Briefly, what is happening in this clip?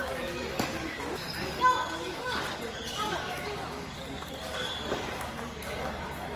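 Table tennis balls clicking off paddles and tables in irregular runs of sharp ticks during rallies, from this table and neighbouring ones, over the steady talk of people in the hall.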